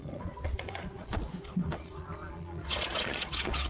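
Scattered small clicks and knocks, then a burst of crackly rustling about three seconds in, the sounds of food and dishes being handled for a meal. A steady high insect drone runs underneath.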